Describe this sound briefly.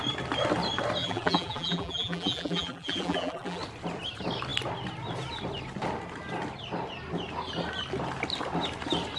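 Ducklings peeping: a steady stream of short, high-pitched chirps from several birds at once, some held as quick runs of rapid peeps.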